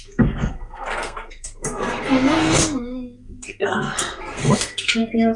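Low murmured voices with soft rustling and handling noise, as a cardboard snack box is picked up.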